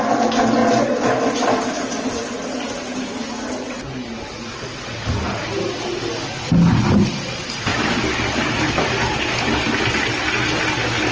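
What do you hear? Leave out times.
Water running and splashing into a plastic bucket, steady throughout.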